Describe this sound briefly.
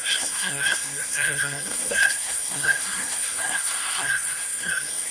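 Birds calling over and over in short repeated notes, with a steady high-pitched drone underneath.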